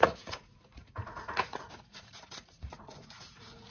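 Paper being handled on a desk: soft rustles and light taps as paper pieces are shifted, with one sharper tap about a quarter second in.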